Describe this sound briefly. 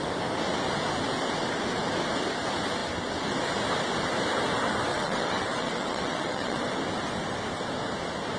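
Ocean surf rushing and churning against a rocky shore, a steady roar of water that swells a little now and then.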